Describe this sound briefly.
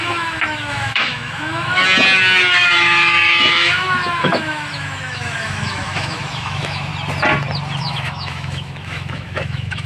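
Homemade table circular saw ripping jackfruit wood: the blade's pitch wavers and dips under load during each of five cuts, and the motor hums between them. A few sharp knocks fall in the gaps.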